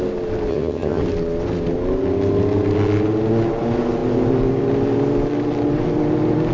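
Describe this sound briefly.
Ski-Doo Renegade Enduro 900 ACE Turbo snowmobile's turbocharged three-cylinder four-stroke engine running under way.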